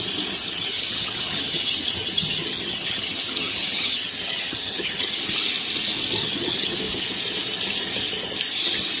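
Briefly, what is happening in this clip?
Bathroom sink tap running steadily into the basin, an even rush of water with no breaks.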